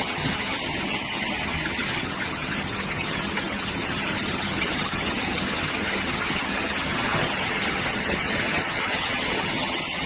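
Fountain jets spraying up from the water and splashing back down, a steady hiss of falling water that eases off near the end as the jets die down. A single sharp click about halfway through.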